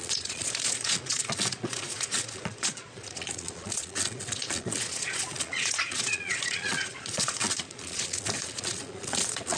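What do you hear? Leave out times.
Fluffy slime being squeezed, kneaded and stretched by hand, giving a dense, irregular run of sticky crackles and small popping clicks as air pockets burst and the slime pulls apart.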